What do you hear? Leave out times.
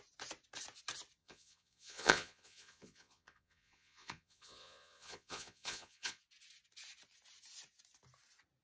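A deck of oracle cards being shuffled by hand, with cards drawn and slid down onto a cloth: a run of quick riffling, rubbing and slapping sounds.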